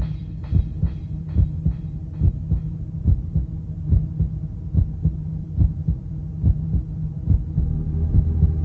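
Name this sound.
electronic music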